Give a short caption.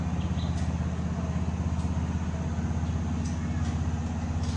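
A steady low mechanical hum, with scattered light clicks and knocks and a few faint high chirps.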